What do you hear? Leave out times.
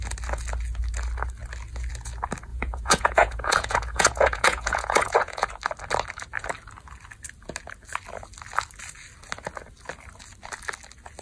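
Thick Pears soap lather being squeezed and kneaded in the hands over a bowl of soapy water: a continual run of small wet squishes and popping bubbles.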